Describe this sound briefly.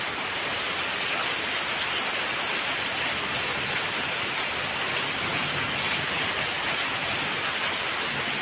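Heavy rain pouring steadily, with water streaming off the roof eaves and splashing onto wet ground.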